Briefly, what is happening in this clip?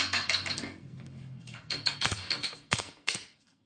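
Pneumatic nail gun firing nails into pine boards, one sharp shot after another in quick runs separated by short pauses.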